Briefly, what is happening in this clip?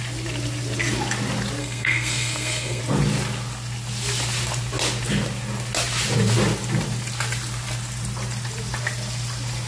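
Eggs and sausages frying with a faint sizzle in a nonstick frying pan, with a few sharp taps as an egg is cracked against the pan and dropped in. A low steady hum runs underneath.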